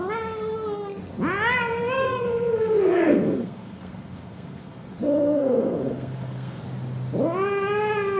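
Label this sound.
cat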